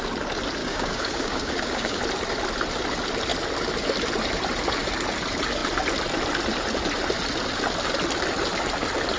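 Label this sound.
water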